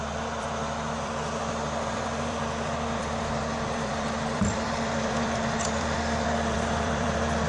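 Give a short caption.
Engine of an Ekolog wheeled forestry machine running steadily, growing louder as the machine comes closer.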